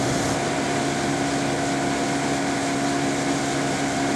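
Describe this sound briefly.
A motorboat's engine runs steadily, a hum of several tones over a hiss of wind and water.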